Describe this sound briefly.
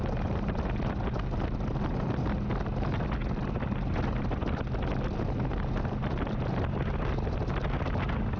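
Heavy wind buffeting on the microphone of a rider-mounted camera at cruising speed, over the steady drone of a touring motorcycle's engine, with no change in pace.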